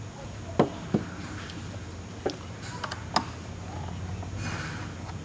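Sharp, separate clicks and taps of a screwdriver and small screws against the open Panasonic Toughbook CF-30 laptop's chassis, the loudest about half a second in, over a low steady hum.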